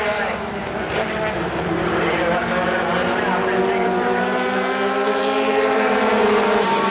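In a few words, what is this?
race car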